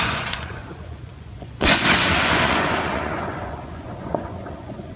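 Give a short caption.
Aerial fireworks going off: a quick run of sharp crackles.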